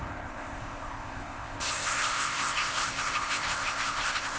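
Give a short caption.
A single short click.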